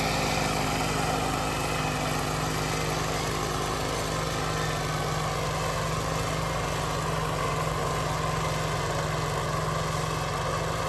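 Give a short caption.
Wheel Horse garden tractor engines running steadily under load while pulling moldboard plows through sod.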